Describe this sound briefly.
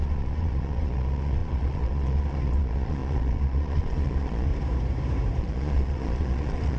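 Steady engine and road noise inside the cabin of a Suzuki Grand Vitara driving at about 55 to 85 km/h, mostly a low rumble with a thin steady whine above it.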